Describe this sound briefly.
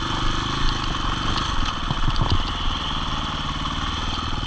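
KTM enduro motorcycle engine running under a rising and falling throttle on a rough dirt trail.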